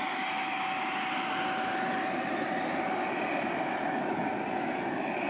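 Kingtech K-80 model jet turbine of an RC jet running steadily: a constant rushing noise with a steady high-pitched whine on top.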